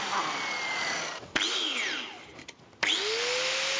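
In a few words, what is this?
circular saw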